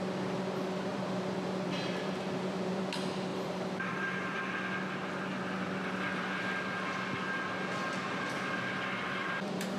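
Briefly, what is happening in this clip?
Steady machinery hum at a constant pitch, with a few sharp clicks.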